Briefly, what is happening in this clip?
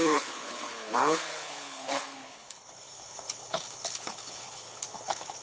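KTM 250 SX single-cylinder two-stroke motocross bike being ridden hard, its engine pitch repeatedly climbing and dropping as the throttle opens and shuts through gear changes.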